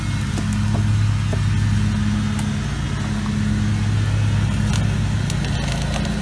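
Small crowbar prying at the nailed lid of a pine wooden crate: scattered sharp clicks and creaks of wood and nails, the strongest about a second before the end, over a steady low hum.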